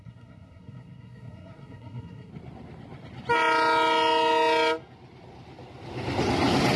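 Twin Alco diesel locomotives heading an express train approach with a low rumble and sound their horn once, a chord of several tones lasting about a second and a half, a little over halfway in. Near the end the locomotives pass close, and the engine and wheel noise swells loud.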